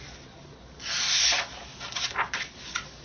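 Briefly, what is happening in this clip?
Paper pages of a spiral-bound sketchbook turned by hand, making a few short swishes and rustles.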